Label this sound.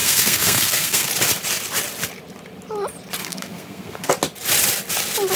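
plastic bag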